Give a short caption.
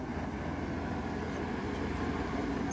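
Bulldozer's heavy diesel engine running steadily under load, its pitch slowly rising and falling as it works.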